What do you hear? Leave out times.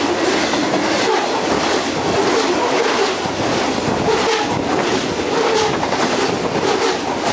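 Freight train of EWS hopper wagons passing close at speed: a steady rumble with a quick, regular clacking of wheels over the rail joints.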